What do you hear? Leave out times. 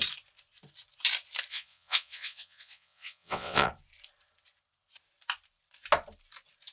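Old black tape being peeled and torn off a rusty machete's riveted handle in irregular rips and crackles. Several dull knocks against the wooden workbench come in among them.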